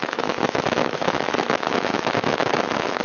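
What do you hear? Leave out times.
A honeybee swarm crawling en masse over a cloth sheet up into a hive: a dense, steady crackling rustle of thousands of bees, with their buzzing.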